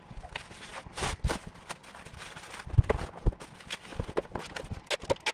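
Bubble wrap being handled and pulled from its roll: crinkling plastic rustle with many sharp clicks and crackles, loudest in a couple of rustles about half a second in.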